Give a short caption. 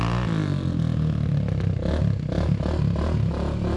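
300 cc ATV engine revving up and falling back again and again as the quad is ridden hard, with a few sharp knocks along the way.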